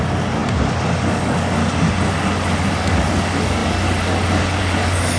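Heavy diesel engine running steadily with a low hum as a Tatra Phoenix 8x8 dump truck drives slowly up a gravel site road.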